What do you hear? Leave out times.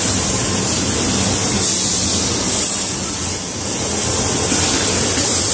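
Automatic juice bottle filling and foil-sealing machine running: a steady hiss with a faint low hum underneath.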